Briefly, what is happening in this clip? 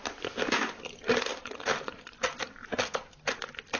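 Close-miked biting and chewing of a candied apricot tanghulu: the hard sugar shell cracks and crunches between the teeth in dense runs of crackling. The crunching comes in bouts.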